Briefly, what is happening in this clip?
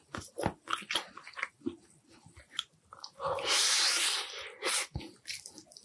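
Close-miked eating: gnawing and chewing meat off pork back ribs, with many short wet smacks and clicks.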